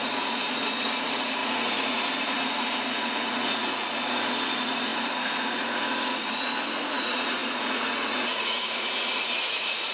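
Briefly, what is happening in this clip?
Table saw running and ripping alder boards, a steady motor and blade whine with the rasp of the cut.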